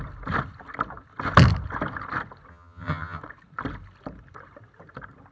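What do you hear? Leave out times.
Stand-up paddle strokes and water slapping against the paddleboard, close to the board. Irregular splashing.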